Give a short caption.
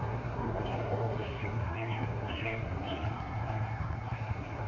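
Birds chirping in short, scattered calls over a steady low outdoor rumble.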